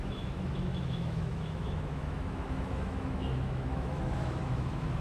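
Rain falling on a wet road with traffic: a steady hiss of rain and tyres over the low hum of a vehicle engine running.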